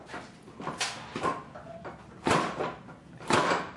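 Folding electric wheelchair's rear alloy wheel being worked off its hub-motor axle: a few knocks and scrapes of wheel against axle and frame. The two loudest come about two and a half and three and a half seconds in.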